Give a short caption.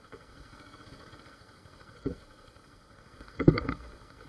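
Honda C70 moped's small four-stroke single-cylinder engine running at low road speed, with several short sharp knocks.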